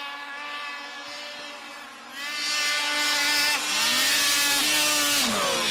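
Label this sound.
snowmobile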